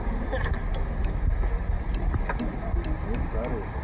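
Wind rumbling on a phone's microphone outdoors, with faint voices in the background. Faint regular ticks come about three times a second.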